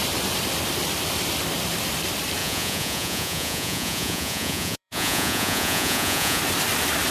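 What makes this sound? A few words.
water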